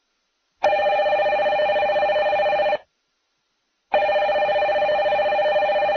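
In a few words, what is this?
telephone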